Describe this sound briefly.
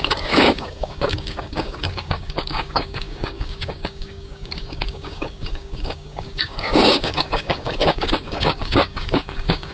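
A person chewing and biting braised pork belly.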